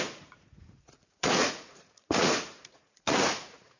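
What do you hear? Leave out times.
Single shots fired in semi-automatic strings, about two dozen in all, each a sharp crack with a short echo.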